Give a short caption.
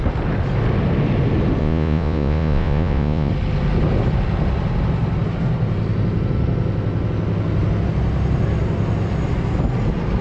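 Type 73 large truck running, heard from its open cargo bed.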